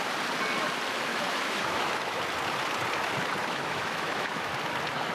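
Steady rush of water pouring from a long row of 108 animal-head spouts set in a stone wall, splashing onto the metal grating and paving below.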